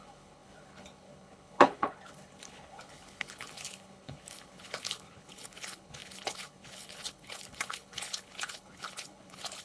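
Hands kneading soft butter into sticky bread dough in a glass bowl: a sharp knock about one and a half seconds in, then irregular wet squelches and clicks as the dough is squeezed and folded, cutting off just before the end.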